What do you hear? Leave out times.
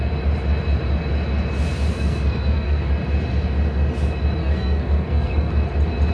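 Diesel locomotives of an approaching freight train, led by an EMD SD75I, running with a steady low rumble and a thin high whine that grows louder as they draw near.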